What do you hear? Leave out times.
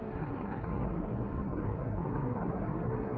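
Ocean surf breaking and washing over a rocky reef shore, a steady rush of water with wind buffeting the microphone.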